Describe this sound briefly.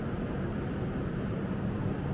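Steady low mechanical drone with a hum, from the equipment of a standing electric high-speed train at the platform.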